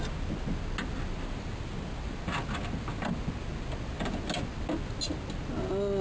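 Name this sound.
window regulator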